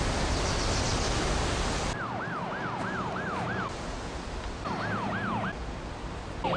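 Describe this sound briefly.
Emergency vehicle siren in a fast yelp.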